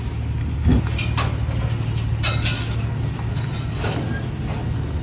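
Semi truck's diesel engine running steadily as it backs a livestock trailer up to the loading chute, with a few short sharp clanks between about a half and two and a half seconds in.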